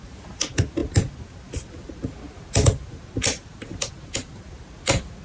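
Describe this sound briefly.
Small, sharp metallic clicks and ticks of a lock pick working the pin stacks of a CISA five-pin euro cylinder during single pin picking. The clicks come irregularly, some singly and some in quick clusters, a few of them much sharper than the rest.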